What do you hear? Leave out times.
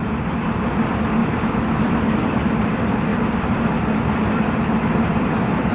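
Engines of a column of tracked military vehicles and off-road trucks running, a steady low drone.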